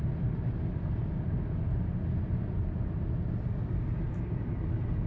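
Kia Soul's cabin at highway speed: steady road noise, a low rumble without change.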